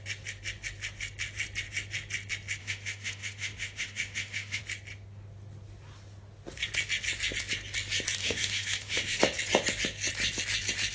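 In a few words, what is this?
toy motor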